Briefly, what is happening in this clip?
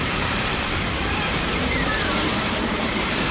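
Storm at sea: wind and heavy waves breaking over a small wooden sailing boat, a loud, steady rushing noise with faint cries in it.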